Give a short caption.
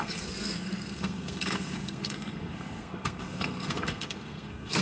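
Inside a car cabin: a steady low engine hum with scattered sharp clicks and knocks, about a dozen of them, unevenly spaced.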